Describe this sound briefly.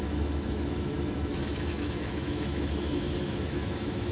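Puri deep-frying in hot oil in a small pan: a steady sizzle and bubbling over a continuous low rumble.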